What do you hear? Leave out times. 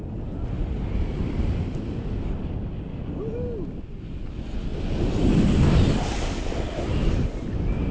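Wind rushing over the camera microphone of a tandem paraglider in flight, swelling and easing in several gusts.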